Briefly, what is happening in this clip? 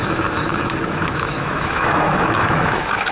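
Steady engine and road noise of a car driving in city traffic, heard from inside the cabin through the dashcam's microphone, with a few scattered small clicks.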